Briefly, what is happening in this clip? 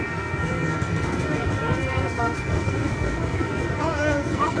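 A Norfolk Southern freight train's tank cars and covered hopper cars rolling past close by: a steady rumble and clatter of wheels on the rails, with a steady high-pitched ringing held over it.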